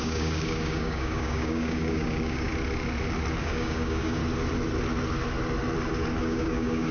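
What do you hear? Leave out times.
Motorcycle engine running steadily under way at moderate speed, with other motorcycles in the group revving up and down, their pitch rising and falling now and then.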